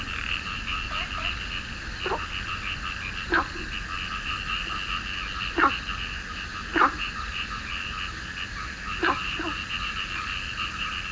桃米紙教堂, 桃米里桃米巷 - Frogs chirping
Frogs chirping, Traffic Sound
Nantou County, Puli Township, 桃米巷52-12號